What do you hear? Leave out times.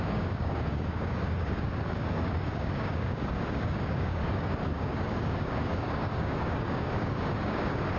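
Motorcycle running at a steady cruise, its engine under heavy wind noise on the microphone.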